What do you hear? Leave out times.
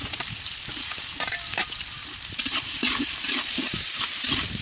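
Sliced onions sizzling in hot mustard oil in a kadai.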